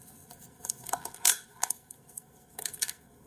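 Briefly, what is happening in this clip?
Chopsticks clicking and tapping against a small cup in a scattered series of sharp clicks.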